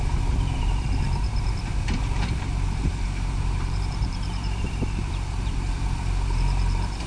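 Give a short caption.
Diesel engines of a New Holland 3600 tractor and a backhoe loader running steadily at idle.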